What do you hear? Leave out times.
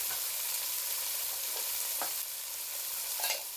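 Diced carrot, capsicum and green peas frying in a chilli-garlic onion masala in a nonstick pan: a steady sizzle, with a few short clicks scattered through it.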